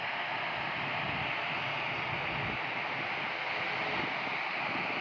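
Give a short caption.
Jet airliner engines, a steady high rushing noise that holds level throughout.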